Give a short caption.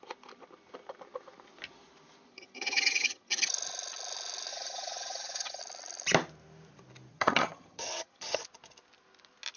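A run of bench-work sounds from small woodworking hand tools. Light clicks and knocks of wooden parts and a steel ruler are handled.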